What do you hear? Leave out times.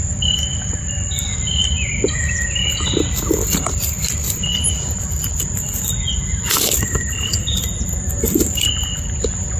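Forest ambience: a steady high insect drone with birds chirping in short clusters. Over it come a few sharp wet clicks and smacks from a monkey biting and chewing mango.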